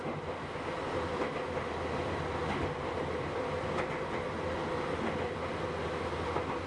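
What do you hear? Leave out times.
Izukyu 8000 series electric train running between stations, heard from inside the car: a steady rumble of wheels on rail with a held hum and occasional clicks over the rail joints.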